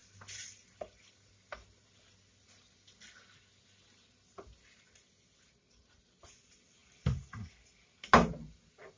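A spoon stirring penne through tomato sauce in a baking dish: soft wet scraping and small clicks, with a few louder knocks against the dish in the last two seconds.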